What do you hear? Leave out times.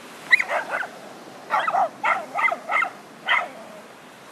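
Dogs yipping and barking excitedly as they dig in sand: short clusters of quick, high yelps, five bursts in all, with surf washing steadily underneath.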